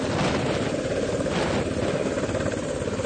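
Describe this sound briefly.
MH-60R Seahawk helicopter lifting off and flying away.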